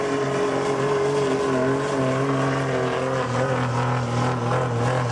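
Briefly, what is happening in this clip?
Turbo-diesel engine of a Cummins-powered Dodge Ram pickup under full load, pulling a weight-transfer sled and holding a near-steady high pitch.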